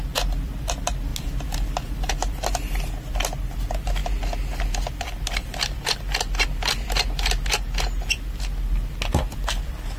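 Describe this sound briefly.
Irregular light clicks and taps of a small plastic clamp-meter case being handled and worked open by hand, its screws taken out.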